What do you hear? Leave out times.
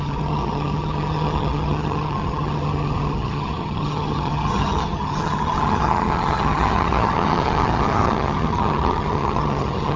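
Diesel engine of a loaded BharatBenz 2523 6x4 tipper truck pulling away and climbing, its pitch stepping up and down through the gears.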